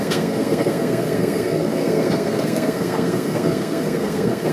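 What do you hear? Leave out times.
Steady low roar of a gas forge burner running during the oil quench of a hot 5160 steel blade, with a few light metallic clicks from the tongs.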